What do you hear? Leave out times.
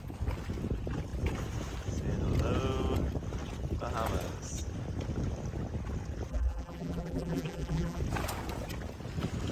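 Wind buffeting the microphone over water rushing and slapping along the hulls of a Hobie 16 catamaran under sail in choppy water.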